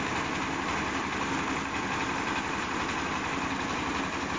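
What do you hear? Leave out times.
Mobile rice mill running steadily under power, its engine driving the milling machinery while grain streams through and out of the chute.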